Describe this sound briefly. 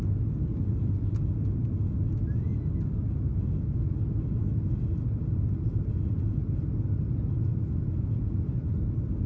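Steady low rumble of an Airbus A330-300 airliner's engines and airflow, heard inside the passenger cabin, unchanging throughout.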